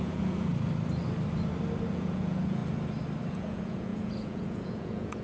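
KA BIAS diesel multiple-unit train departing, its engines running with a steady low drone that slowly fades as it pulls away. A single brief click about five seconds in.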